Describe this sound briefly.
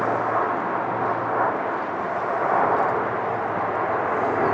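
Jet noise from a Boeing 777-300ER's two GE90-115B turbofans as the airliner passes overhead on approach with its landing gear down.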